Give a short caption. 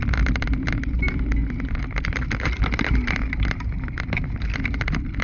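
Mountain bike ridden fast over a dirt singletrack: a steady low rumble of tyres and wind buffeting the microphone, with constant rattling and clattering as the bike runs over roots, stones and leaves.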